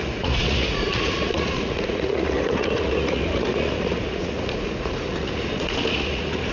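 Roller hockey play in an indoor rink: scattered sharp clacks of sticks and puck echoing off the walls over steady background noise of the rink. The loudest is a heavy knock about half a second in.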